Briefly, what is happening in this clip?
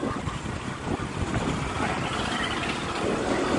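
Wind buffeting the microphone over the sound of a moving motorcycle's engine.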